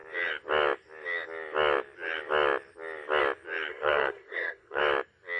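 Male Indian bullfrog calling with its paired vocal sacs inflated: a rapid series of short croaks, about two a second.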